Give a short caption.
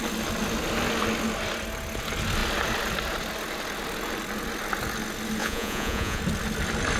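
Mountain bike rolling down a dirt trail: knobby tyres over dirt and rocks, the bike rattling, over a steady low rumble.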